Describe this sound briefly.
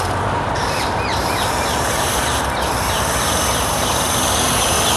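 Electric RC helicopter's motor and rotors whining high overhead, the pitch wavering and gliding as the throttle changes.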